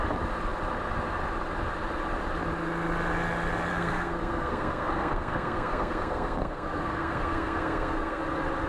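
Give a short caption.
Porsche 911 Carrera 4's 3.6-litre flat-six exhaust, heard close to the tailpipes, at highway speed.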